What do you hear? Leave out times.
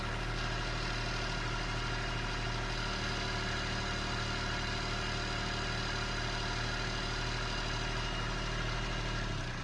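Kubota LX2610 compact tractor's three-cylinder diesel engine running steadily while the front loader is worked.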